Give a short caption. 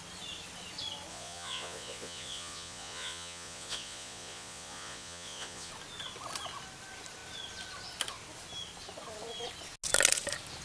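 Chickens clucking and peeping in short repeated calls.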